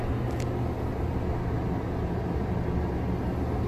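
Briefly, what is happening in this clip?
Old Broan ceiling exhaust fan running steadily: a motor hum with the rush of moving air.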